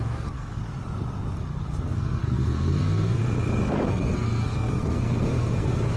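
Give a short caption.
Triumph Street Twin 900's 900 cc parallel-twin engine on its stock exhaust, heard from the rider's seat at road speed with wind noise.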